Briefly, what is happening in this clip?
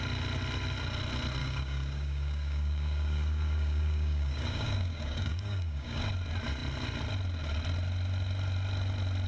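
2006 Yamaha YZ250F's 250 cc four-stroke single-cylinder engine running hard under throttle, its revs repeatedly dropping off and climbing back up as the throttle is closed and opened again.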